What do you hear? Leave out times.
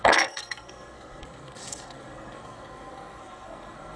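Antique French slate and marble mantel clock ticking.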